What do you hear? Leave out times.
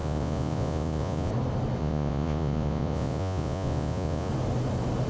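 Steady low drone of a Cessna 208 Caravan's PT6A turboprop engine and propeller, heard inside the cockpit, with a faint steady high whine over it.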